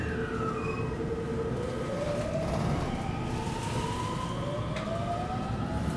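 521-series electric train pulling away: the inverter and traction motors whine in gliding tones, one falling at the start and then others rising in steps as the train accelerates, over a low rumble from the running gear. One sharp click about five seconds in.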